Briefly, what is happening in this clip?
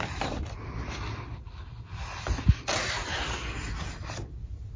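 Pages of a hardcover picture book being turned and smoothed by hand: paper rustling and sliding in three passes, with a few sharp taps in between.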